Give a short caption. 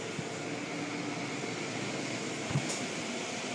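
Automatic car wash heard from inside the car: a steady rush of water spray and spinning cloth brushes against the body and windows over the hum of the wash machinery.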